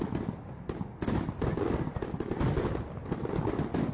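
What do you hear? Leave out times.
Fireworks display: aerial shells bursting in a dense, rapid stream of bangs and crackling.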